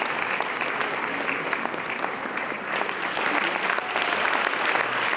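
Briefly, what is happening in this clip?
Audience applauding steadily.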